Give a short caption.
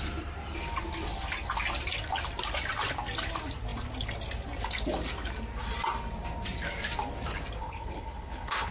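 Raw chicken pieces being washed by hand in a steel pot of water: splashing and dripping.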